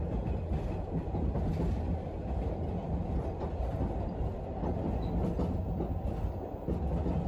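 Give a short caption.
Inside a Hawker Siddeley-built MBTA Orange Line 01200-series subway car running at speed: a steady, loud low rumble from the wheels and running gear.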